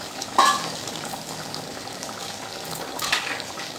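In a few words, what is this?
boiling curry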